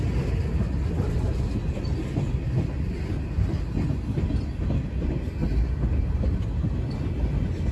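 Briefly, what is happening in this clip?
Freight cars of a Union Pacific mixed freight train (tank cars, covered hoppers, gondolas) rolling past: a steady rumble of steel wheels on rail, with scattered clicks as the wheels pass over the track.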